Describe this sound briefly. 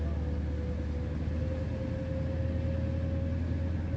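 Ferry boat's engine running under way.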